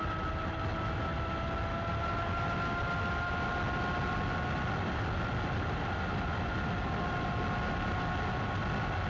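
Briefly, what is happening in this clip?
Sport motorcycle engine pulling hard in a high gear.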